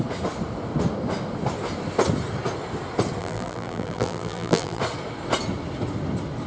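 Heritage passenger carriages' steel wheels clacking over rail joints and pointwork as the train rolls past, over a low rumble. The clacks come unevenly, roughly twice a second.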